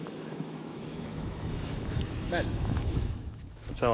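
Wind buffeting the camera microphone, growing stronger about a second in, over a steady low hum.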